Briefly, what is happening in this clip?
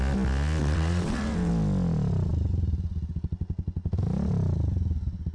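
Bajaj Pulsar 220's single-cylinder engine running through an Akrapovic slip-on silencer with its dB killer removed.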